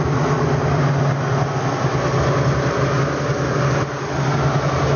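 Ford 429 V8 engine of a 1969 Mustang idling steadily, heard close up through the open engine bay, with no revving.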